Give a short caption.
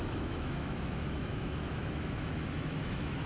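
Steady vehicle noise: a continuous low rumble with no breaks.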